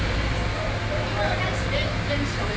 Peace Memorial Park, Taipei - 228 Peace Memorial Park
A group of women chatting, The next construction machinery, Sony PCM D50 + Soundman OKM II